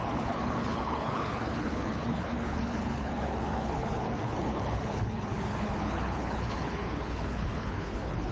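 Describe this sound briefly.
Steady hum of distant road traffic, swelling slowly now and then as vehicles pass.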